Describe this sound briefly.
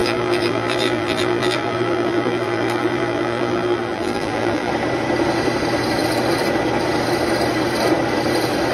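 Wood lathe running while a gouge cuts a spinning walnut blank down into a dowel pin: a steady motor hum under a continuous rough cutting hiss that swells and eases with the tool's pressure.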